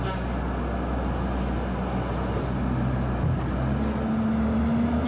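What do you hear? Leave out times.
Off-road vehicle engine running steadily.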